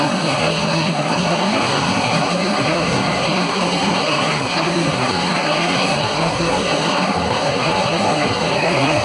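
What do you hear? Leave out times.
Scania DC9 five-cylinder diesel of a city bus heard from inside the passenger cabin while under way: a steady, loud rumble mixed with rolling and body noise.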